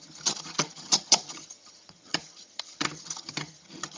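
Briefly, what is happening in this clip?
MF8 Gigaminx puzzle being turned by hand: quick, irregular plastic clicks and clacks as its layers are twisted.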